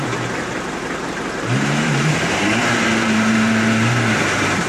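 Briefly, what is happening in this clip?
Suzuki SJ off-roader's engine revving up and easing off in repeated waves as it churns its wheels through deep mud.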